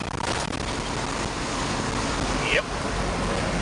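Steady road and wind noise inside a Suburban cruising at highway speed: a constant deep rumble under a broad hiss.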